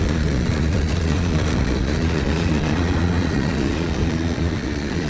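Mixed manifest freight train's cars (covered hoppers, tank cars, a gondola) rolling past close by: a loud, steady rumble of steel wheels on rail.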